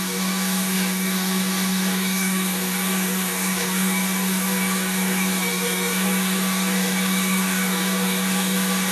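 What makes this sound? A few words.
band sawmill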